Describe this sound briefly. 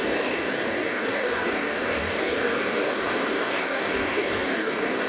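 A long freight train of empty steel hopper cars rolling past, a steady, loud rumble and rattle of wheels on rail, with a thin high wheel squeal running underneath.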